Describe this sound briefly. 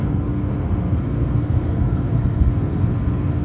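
Steady low rumble with a faint steady hum, a motor running in the background.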